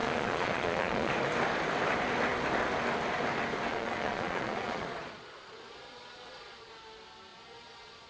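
Small quadcopter drone's rotors whining under a dense burst of audience applause. The applause stops about five and a half seconds in, leaving the rotor whine on its own; its pitch wavers as the drone manoeuvres and fades away as it comes down to land.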